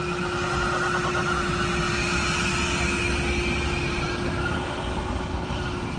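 Formula 240 vacuum machine running, a steady hum under the rushing air at its suction nozzle as it passes over paving. The hiss of the air grows a little brighter about halfway through.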